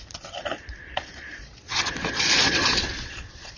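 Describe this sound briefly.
Gloved hands handling a chunk of chalcopyrite-bearing quartz ore over loose gravel and rock.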